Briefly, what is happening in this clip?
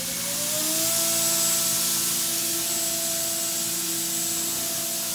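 Kitamura Mycenter 4XiF CNC vertical machining center running with a steady whine over a hiss.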